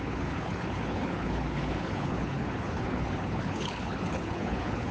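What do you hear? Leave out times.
Water being poured from one drinking glass into another, over a steady background hiss and low hum.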